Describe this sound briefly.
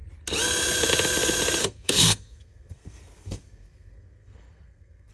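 Cordless drill with a small bit running in several separate runs, each a steady whine.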